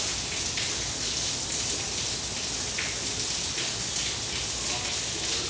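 Steady high-pitched hiss of background noise with a few faint ticks.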